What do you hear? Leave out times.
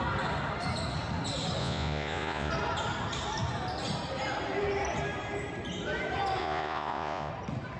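A basketball being dribbled on a hardwood gym floor during play, with spectators' voices and calls echoing around the large gym.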